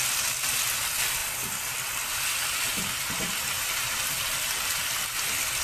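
Chunks of veal, onions and tomatoes sizzling steadily in a nonstick frying pan as the meat sears and browns, turned now and then with a silicone spatula.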